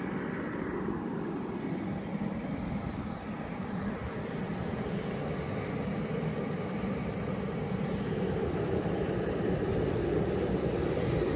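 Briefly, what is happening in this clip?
Allegro 9538 explosion-proof confined space blower, with a 1/3 hp motor rated at 3250 rpm, running steadily on test.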